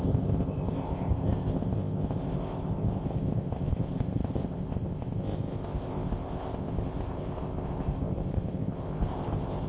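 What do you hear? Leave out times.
Wind rushing over the onboard camera of a 2400mm RC glider in flight.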